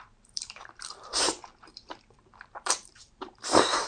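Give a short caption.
Close-up eating sounds of spicy stir-fried gopchang with glass noodles: several loud slurps of the noodles, with wet chewing and small mouth smacks and clicks between them.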